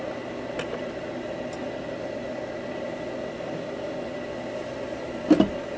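A steady background hum with a faint high steady whine in it. About five seconds in, two quick knocks as a tool is handled on a wooden workbench.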